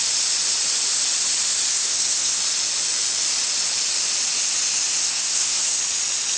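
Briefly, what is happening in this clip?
Homemade 2"x72" belt grinder, driven by an old washing-machine motor, grinding a steel knife blade on a 120-grit belt.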